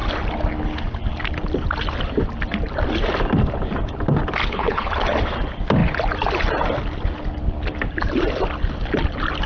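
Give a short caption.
Kayak paddling: a double-bladed paddle dipping and pulling through the water.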